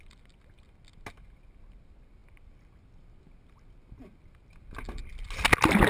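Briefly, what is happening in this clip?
Pool water lapping quietly with a few faint clicks.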